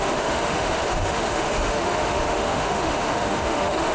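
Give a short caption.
Steady rushing noise of surf breaking on a sandy beach.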